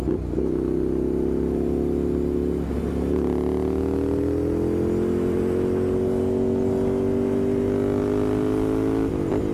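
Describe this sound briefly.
Ducati Scrambler's L-twin engine running at cruising speed from the rider's seat. Its note climbs slowly in pitch with three brief dips.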